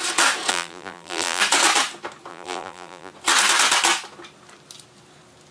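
Cordless drill/driver running in three short bursts, driving dash bolts into plastic, with a rapid clicking texture.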